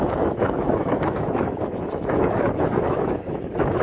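Strong wind buffeting a phone's microphone: a loud, uneven rumble of noise that rises and falls in gusts, easing briefly near the end.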